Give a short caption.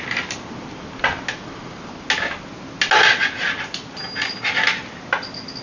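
Hard plastic parts of a dismantled Henry Micro vacuum cleaner and test-probe leads being handled: scattered clicks, knocks and rattles.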